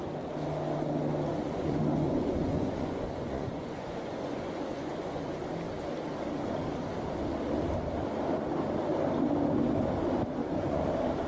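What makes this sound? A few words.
helicopter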